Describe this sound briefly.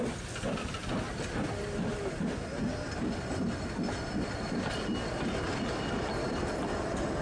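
Beyer Peacock steam tank locomotives starting a double-headed train.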